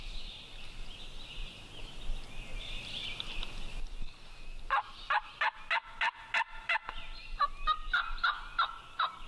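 Wild turkey calling: a run of about nine sharp notes, roughly four a second, starting about halfway through, then a second, softer run of notes.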